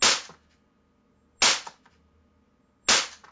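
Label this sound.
air pistol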